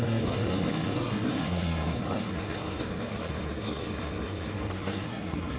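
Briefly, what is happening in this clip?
Cabin noise of a LiAZ-5292.67 city bus running on compressed natural gas: a steady low engine and road rumble as it moves in traffic.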